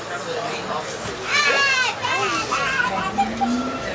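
A high-pitched child's voice and passenger chatter, loudest from about one and a half to three seconds in, over the steady running noise of a Westinghouse R68 subway car.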